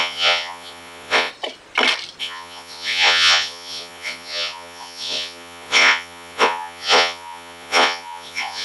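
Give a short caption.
Husqvarna 26-inch multi-purpose axe chopping limbs off a felled tree.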